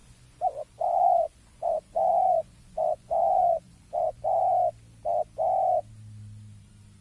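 Spotted dove cooing in repeated phrases, each a short coo followed by a longer one, about five times over, then falling silent near the end. It is a challenge call at a rival dove.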